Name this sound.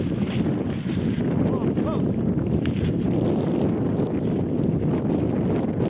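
wind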